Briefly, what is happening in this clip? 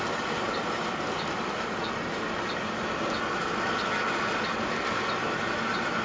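Steady running noise of a Mercedes-Benz 1626 coach on the move, engine and road noise heard from inside, with a light ticking that repeats at an even pace.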